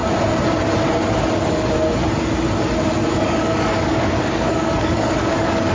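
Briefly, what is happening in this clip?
EFI VUTEK 8-colour hybrid inkjet printer running, its print-head carriage moving back and forth across the media with a steady whine and hum.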